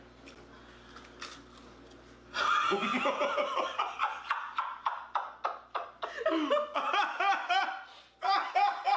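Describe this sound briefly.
Low room hum with a couple of faint clicks.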